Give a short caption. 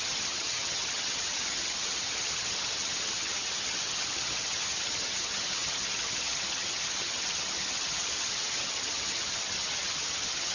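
BPM-5 rocket engine firing.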